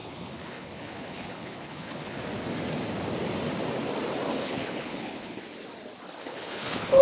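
Shallow surf washing up and back over sand at the water's edge, swelling midway. Near the end a loud falling call, about a second long, rises above the surf.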